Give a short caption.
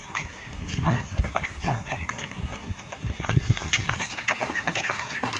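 Water buffalo herd walking on a dirt track: a scatter of soft hoof steps.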